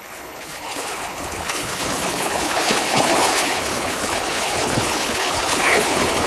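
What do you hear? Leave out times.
River water washing and lapping over shoreline rocks, a steady rushing wash that swells and eases.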